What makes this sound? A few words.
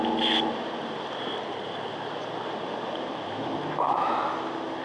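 engine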